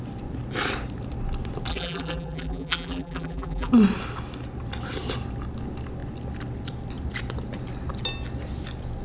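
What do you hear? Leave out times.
Close-up mukbang eating sounds: wet chewing, lip smacks and crunchy bites of raw cucumber and spicy noodles, coming irregularly over a steady low hum.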